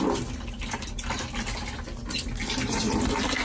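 Water pouring from the open end of a disconnected braided washing-machine supply hose and splashing into a bucket, louder in the last second or so. It is the water left in the line after the house supply was shut off.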